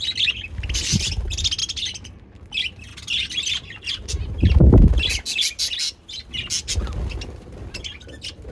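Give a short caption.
A group of budgerigars chattering and chirping in quick, rapid-fire bursts with short pauses.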